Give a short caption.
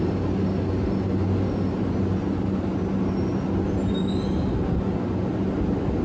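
Electric commuter train standing at a station platform with its doors open: the steady hum of its onboard equipment over the general noise of the station.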